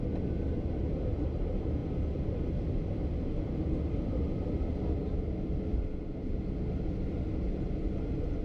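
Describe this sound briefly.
Boeing 737-800's CFM56-7B jet engines and airflow making a steady, loud rumble with several held engine tones, heard from inside the cabin.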